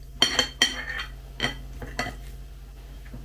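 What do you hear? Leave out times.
A metal spoon clinks and scrapes against a ceramic bowl while scooping soaked cereal flakes.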